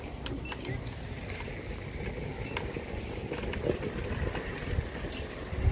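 Electric scooter in motion: low rumble of its wheels on the paths, with scattered rattling clicks and a faint steady motor whine that rises slightly near the end. Wind buffets the microphone towards the end.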